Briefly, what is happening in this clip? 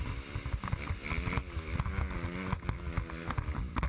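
Dirt bike engine running hard under throttle, its pitch climbing and dropping again and again as the rider opens and closes the throttle.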